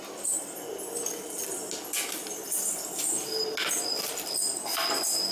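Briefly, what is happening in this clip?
Unboxing packaging handled by hand: irregular crinkles and light clicks of plastic wrap and a polystyrene foam tray.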